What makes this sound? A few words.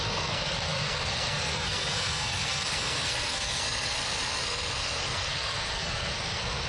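jet airliner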